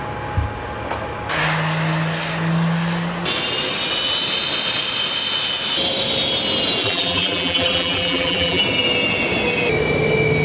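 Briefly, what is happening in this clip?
Su-27 fighter's twin turbofan jet engines: first a steady rushing noise of the jet in flight, heard from inside the cockpit.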